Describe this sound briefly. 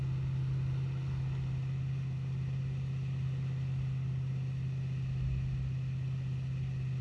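Tow boat's engine running with a steady low drone, over the rushing hiss of wake water and spray around the surfboard.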